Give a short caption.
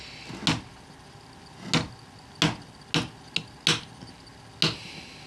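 Sharp taps on a ping pong bat fitted with a contact mic, the knocks that trigger its edge-lit LED pattern.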